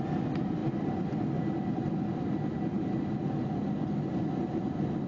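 Jet engines starting up and running: a loud steady rumble with a whine that rises and then holds at one pitch. It cuts off suddenly near the end.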